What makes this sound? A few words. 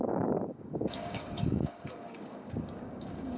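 water tap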